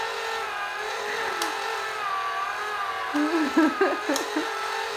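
Small battery motor of a Hot Wheels Ultimate Garage toy playset running with a steady, slightly wavering whir. Two sharp plastic clicks come about one and a half and four and a half seconds in.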